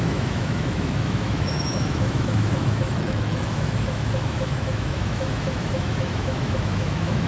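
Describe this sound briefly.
City street traffic.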